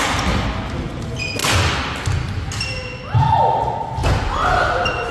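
Badminton rackets smacking a shuttlecock three times, each smack ringing in the hall, with court shoes squealing on the wooden floor in the second half.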